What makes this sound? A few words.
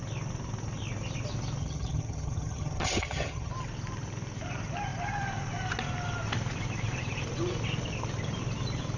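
spear shot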